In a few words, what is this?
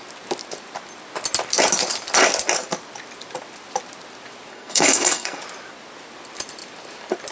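dog bowl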